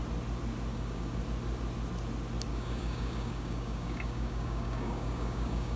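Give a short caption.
Steady low background hum of room noise.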